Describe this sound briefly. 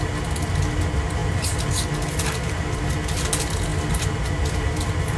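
Steady low rumble and hum of a hot water heater running.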